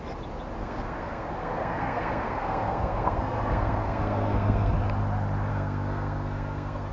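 A motor vehicle passing at a distance, its engine hum swelling to a peak about halfway through and then fading.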